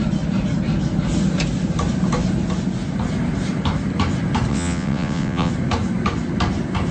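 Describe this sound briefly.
Steady low machinery rumble in a forging workshop, with frequent irregular light metallic clicks and taps over it.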